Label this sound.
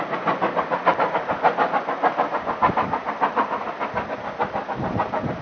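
steam locomotive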